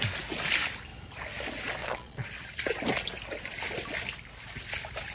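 Light splashing and sloshing of shallow muddy water as someone works in it by hand, with small scattered clicks and taps.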